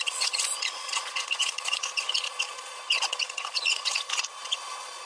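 Squeaky scraping and light clinks of a stainless steel wire-mesh strainer and bowl as ginger-sugar powder is sifted, in short irregular bursts that stop a little before four and a half seconds in.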